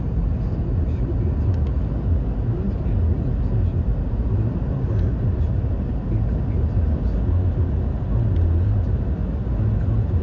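Road noise of a car driving at highway speed: a steady low rumble of tyres and engine.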